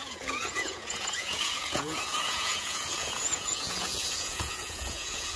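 Small electric RC rock crawler's motor and gears whining in short bursts that rise and fall in pitch as it is throttled over a boulder, with faint voices behind.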